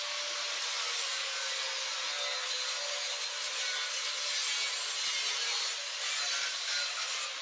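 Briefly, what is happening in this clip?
Electric angle grinder cutting the sheet metal of a computer case, running steadily with its pitch dipping a little under load.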